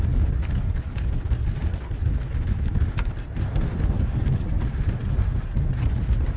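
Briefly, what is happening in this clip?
Wind buffeting the microphone of a camera carried on a moving mountain bike, a steady heavy rumble with scattered small clicks and rattles.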